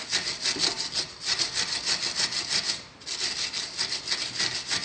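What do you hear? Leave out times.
Ratcheting wrench clicking in fast runs as a suspension nut on the strut is worked, with short pauses between runs.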